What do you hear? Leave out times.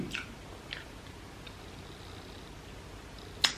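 Close-up mouth sounds of eating grilled titus fish (mackerel) by hand.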